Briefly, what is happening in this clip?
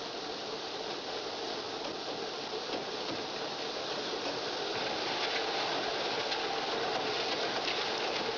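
Mechanical track-ballast cleaning machine running: a steady rushing noise of machinery and ballast stones on the move, growing gradually louder.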